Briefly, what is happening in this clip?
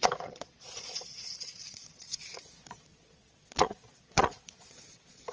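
Garlic cloves being crushed and cut with a large kitchen knife on a wooden cutting board: several sharp knocks of the blade on the board, with crackling in between.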